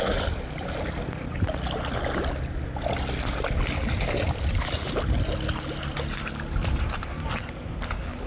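A river rushing steadily, with a few light clicks and knocks over it.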